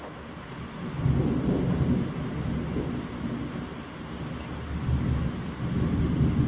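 Thunder rolling in a long, low rumble that starts about half a second in and swells again in the second half, over steady heavy rain.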